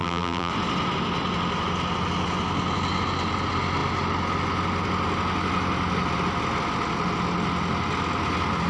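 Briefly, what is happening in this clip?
Massey Ferguson 385 tractor's diesel engine running steadily under load, driving a PTO-powered thresher through its shaft while pearl millet heads are fed in. The thresher adds a steady whine over the engine drone.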